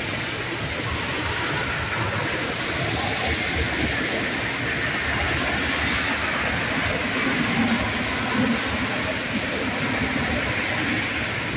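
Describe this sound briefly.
Torrential rain pouring down steadily, an even rush of noise with no breaks.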